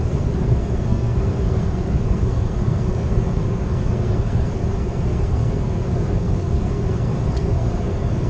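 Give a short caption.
Steady rumble of a moving Amtrak California Zephyr passenger car, wheels rolling on the rails, heard from inside at the rear of the last car.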